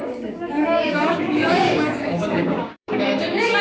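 Crowd chatter: many voices talking over one another in a large, crowded room. The sound cuts out abruptly for a split second about three seconds in.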